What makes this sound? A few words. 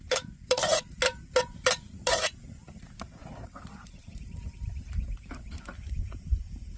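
spoon and pot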